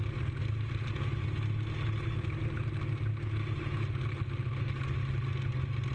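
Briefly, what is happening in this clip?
Lightning sprint car engine heard onboard, running at steady, fairly low revs.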